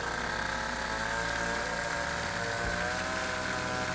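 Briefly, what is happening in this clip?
Flash paramotor's Sky 100 two-stroke engine running steadily with its propeller turning.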